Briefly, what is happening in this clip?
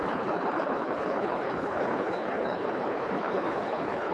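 Steady rushing of a fast-flowing river running over riffles.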